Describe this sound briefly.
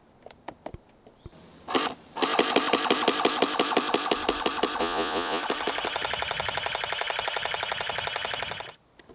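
Electric water gun firing automatically, its pump pulsing in fast, even rattling bursts.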